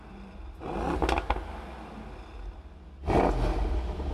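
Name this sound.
car exhaust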